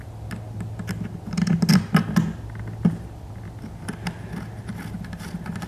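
Small clicks and light scrapes of a hex key and screw working against plastic dust-boot parts as a wing is fitted and screwed down, with a cluster of louder clicks about one and a half seconds in, over a faint steady low hum.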